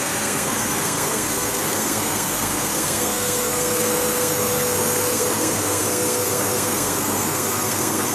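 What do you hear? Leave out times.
WPC (wood-plastic composite) pelletizing line running: a steady machine hiss and hum.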